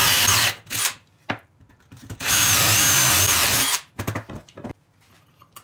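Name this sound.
cordless drill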